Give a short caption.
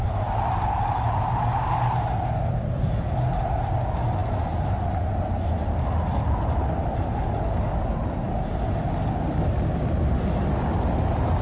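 Tornado winds roaring.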